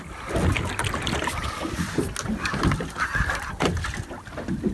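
Water sloshing and slapping against a boat's hull, with wind buffeting the microphone and a few sharp knocks.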